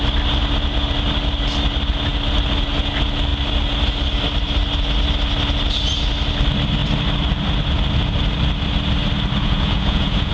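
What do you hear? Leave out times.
Norfolk Southern diesel-electric locomotives idling: a steady low rumble with a constant high whine over it.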